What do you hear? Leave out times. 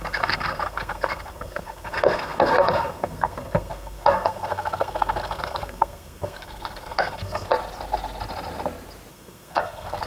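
Hand scuffing of a turbocharger's aluminium compressor housing with an abrasive, a dry scraping rub in stretches of strokes that stop and start, roughening the metal so paint will grip. A few sharp knocks of metal parts on the bench stand out.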